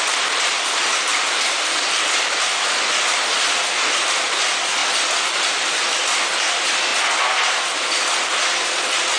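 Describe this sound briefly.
Vertical form-fill-seal packaging machines running: a loud, steady mechanical clatter with a dense hiss and rapid fine clicking, without pauses.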